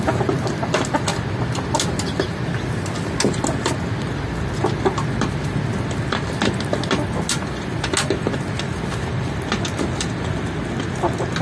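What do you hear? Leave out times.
A flock of chickens clucking, with scattered sharp taps and clicks of beaks pecking feed from a metal pan.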